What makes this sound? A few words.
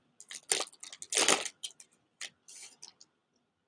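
foil wrapper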